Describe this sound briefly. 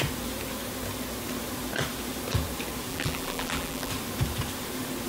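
Glossy Panini Prizm trading cards being flipped through and slid against one another in the hands: a handful of faint, irregular clicks and snaps over near-silent room tone.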